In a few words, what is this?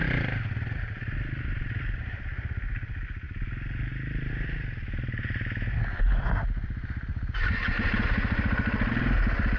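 dirt bike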